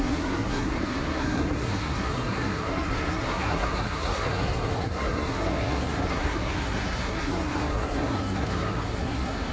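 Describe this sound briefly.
Motorcycle engine running at steady expressway cruising speed, its note holding nearly even with a few slight dips in pitch, over a heavy rush of wind.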